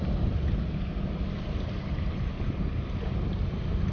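Wind buffeting the microphone: a steady low rumble with a fainter hiss over it.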